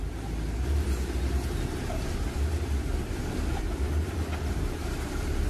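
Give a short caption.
Komatsu hydraulic excavator's diesel engine running steadily under digging load, a deep, pulsing rumble.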